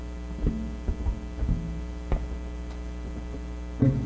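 A steady electrical mains hum under a quiet electric bass passage: about five soft, sparse plucked bass notes in the first half, then only the hum.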